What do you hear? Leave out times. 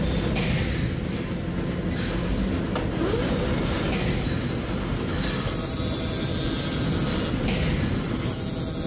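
Metal lathe and workshop machinery running steadily.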